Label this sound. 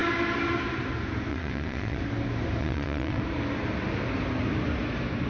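motorcycle engine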